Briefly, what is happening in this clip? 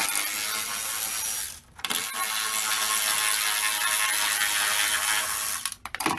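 Scattered light clicks and knocks of tools working on engine-bay parts.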